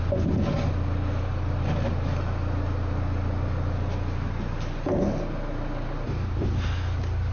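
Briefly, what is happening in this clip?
Boom forklift's engine running steadily at idle, a low hum.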